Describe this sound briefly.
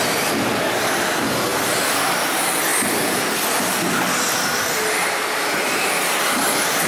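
Several 1/10-scale two-wheel-drive RC buggies racing on a carpet track in a large hall: a steady wash of motor whine and tyre noise, with whines rising and falling as the cars accelerate and slow.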